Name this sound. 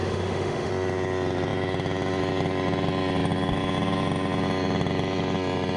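RC car engine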